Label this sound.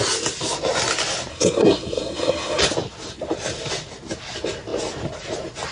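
helmet handling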